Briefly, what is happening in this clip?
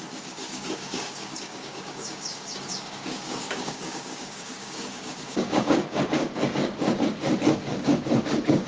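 A cloth in a rubber-gloved hand scrubbing a leather sofa with fast back-and-forth rubbing strokes.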